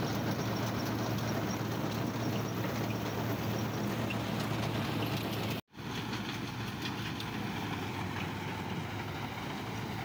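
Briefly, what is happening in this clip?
New Holland 8080 combine harvester running while it cuts and threshes rice: a loud, steady din of engine and machinery with a constant low hum.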